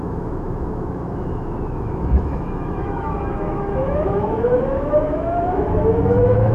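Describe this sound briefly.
Tokyu 9000 series commuter train heard from on board: a steady running rumble.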